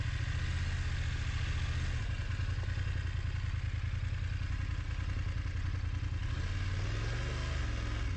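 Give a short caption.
BMW F850GS Adventure's parallel-twin engine running at low revs on a dirt track.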